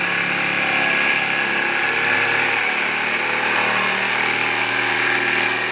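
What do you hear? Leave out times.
Corded electric jigsaw cutting through a sheet of plywood, its motor running steadily.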